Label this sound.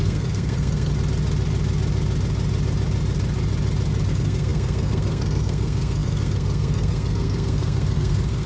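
car engine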